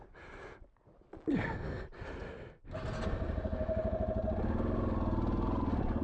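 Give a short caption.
Yamaha XT250's single-cylinder four-stroke engine working in bursts of throttle over rock ledges, with two long pulls and quieter spells between. Sharp knocks and clatter break in several times.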